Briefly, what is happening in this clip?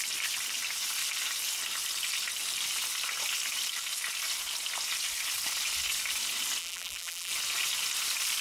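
Chicken pieces frying in hot oil in a cast-iron pan under a cast-iron grill press: a steady sizzle with fine crackling pops throughout.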